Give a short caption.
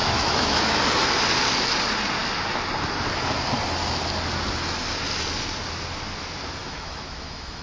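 A car passing close by on the road.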